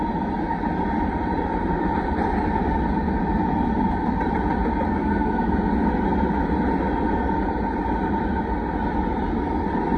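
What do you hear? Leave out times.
Freight train of covered grain hopper cars rolling steadily past, a continuous rumble of wheels on rail with a steady high tone over it.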